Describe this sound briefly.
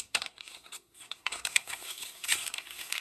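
Sheet of origami paper being folded by hand.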